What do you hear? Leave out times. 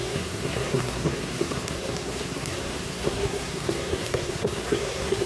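Paper and cloth burning in a metal saucepan.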